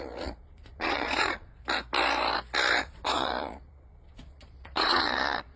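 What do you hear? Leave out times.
A crow cawing, about eleven caws in three bunches.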